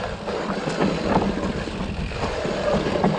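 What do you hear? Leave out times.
Mountain bike rolling over a rough trail: steady tyre and wind noise with the frame rattling and knocking over bumps.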